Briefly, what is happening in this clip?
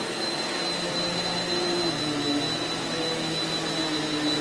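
Eureka bagless upright vacuum cleaner running over carpet: a steady motor whine with a high tone held throughout, its lower hum wavering up and down as it is pushed across the pile.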